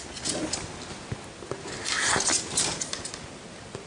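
Carbon arrow shafts being slid into the drilled holes of a foam yoga-block insert in a leather waiter's-holster quiver, with a few faint scrapes and light clicks.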